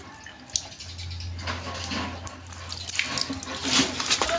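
Water running into a water pump's suction pipe as it is filled to prime a pump that runs but will not draw water. A steady low hum sets in about a second in.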